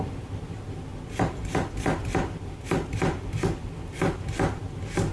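Kitchen knife cutting a carrot on a plastic cutting board: faint, even chopping strokes, about eleven at roughly three a second, starting about one and a half seconds in and stopping near the end.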